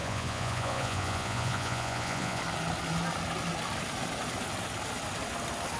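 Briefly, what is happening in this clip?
Water from a statue fountain splashing steadily into its basin.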